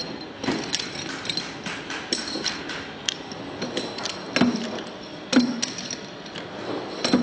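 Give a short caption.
Irregular sharp metal knocks and clinks, some ringing briefly, from steel-backed motorcycle brake shoes being set on a machine's steel post and clamped down with a bolt and wrench.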